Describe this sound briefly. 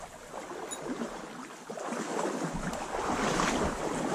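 Wading through a shallow stream.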